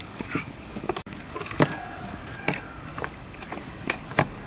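Steel ladle tapping and scraping on a steel plate as whole black peppercorns and cumin seeds are tipped into a steel mixer-grinder jar: scattered light clicks and clinks, about a dozen, spread irregularly.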